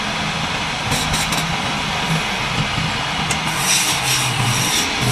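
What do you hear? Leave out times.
Wood lathe running with a steady hum while a hand-held turning tool cuts into the spinning wooden chair leg.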